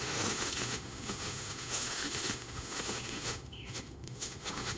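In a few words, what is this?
plastic wrap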